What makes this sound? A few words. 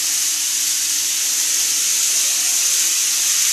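model train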